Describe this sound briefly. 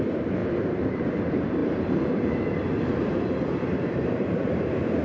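Autorack freight cars rolling past at close range: a loud, steady rumble and rattle of steel wheels on rail and the cars' steel bodies, unbroken throughout.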